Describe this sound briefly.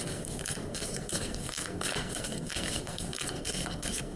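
A deck of tarot cards being shuffled by hand: a continuous run of irregular soft clicks and flicks as the cards slide and slap against each other.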